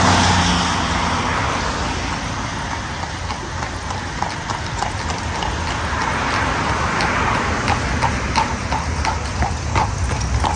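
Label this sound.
traffic, horse hooves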